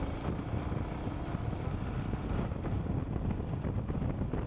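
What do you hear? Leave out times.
Suzuki DR650's single-cylinder four-stroke engine running under way.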